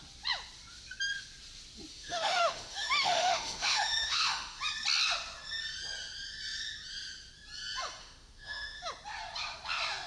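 Chimpanzee giving a series of loud, high-pitched cries in several bouts, starting about two seconds in. They are the calls of a frightened chimp warding off others it is scared of. A few faint rustles come before them.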